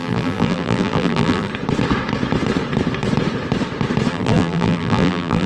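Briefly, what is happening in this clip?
Fireworks display.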